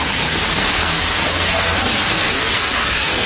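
Steady rush of flowing water, with a low rumble underneath and a few faint short bird calls over it, about a third of a second and one and a half seconds in.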